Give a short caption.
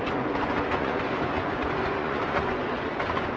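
O gauge model auto rack cars rolling past on the track: a steady rolling rumble with scattered clicks from the wheels crossing rail joints.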